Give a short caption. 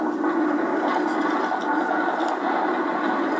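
Roller coaster train running along its steel track: a loud, steady rumbling rattle with scattered sharp clicks.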